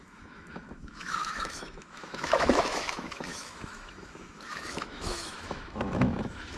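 Hooked striped bass splashing and thrashing in the water at the side of the boat while being brought to the net, in irregular bursts; the loudest comes about two seconds in.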